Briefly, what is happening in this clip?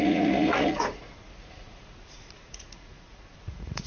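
Luxor WM 1042 front-loading washing machine's drum motor humming as it turns the wet laundry in a 40°C cotton wash, with two sharp knocks.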